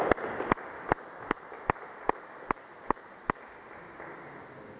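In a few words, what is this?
table tennis ball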